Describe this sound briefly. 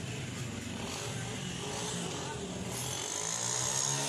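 Street traffic: a motor vehicle's engine running close by.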